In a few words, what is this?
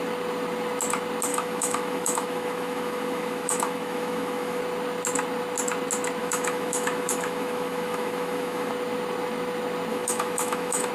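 mechanical keyboard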